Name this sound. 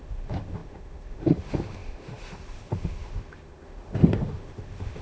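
waves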